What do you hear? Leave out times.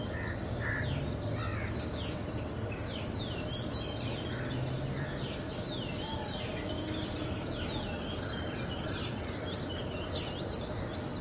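Background birds calling.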